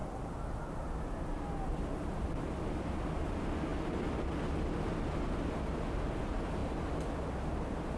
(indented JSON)
{
  "title": "White Rock Cr. Boulder Colorado 80301: Habitat Community Park - Windy Afternoon & cat",
  "date": "2013-02-01 14:00:00",
  "description": "6070 White Rock Cr. Boulder Colorado 80301: Habitat Community Park: February 1st 2:00pm. With my cat following me.",
  "latitude": "40.06",
  "longitude": "-105.21",
  "altitude": "1591",
  "timezone": "America/Denver"
}